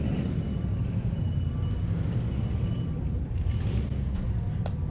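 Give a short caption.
A motor vehicle's engine running close by, a steady low rumble.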